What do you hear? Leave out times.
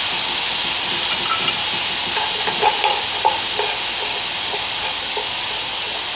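A steady hiss that slowly fades away.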